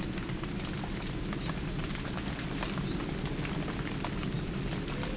Cley Next the Sea, Norfolk, UK - Mist on the trees
Early morning in Cley for World Listening Day. The mist was heavy and with the sound of it dripping from the trees along with the humidity I felt I'd touched a part of a rainforest.